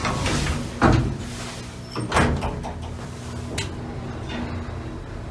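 Elevator car door (single-speed) sliding shut and closing with a knock about a second in, then a second knock about a second later. A faint steady low hum follows.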